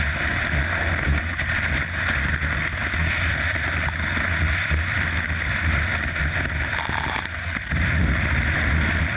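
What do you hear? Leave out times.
Skis scraping and hissing over packed snow at speed, mixed with wind rushing over the camera microphone, with scattered knocks from bumps.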